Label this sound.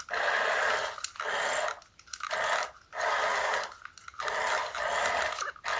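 toy car motor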